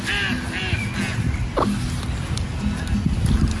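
Ducks calling faintly: a few short calls in the first second or so, over a low rumble.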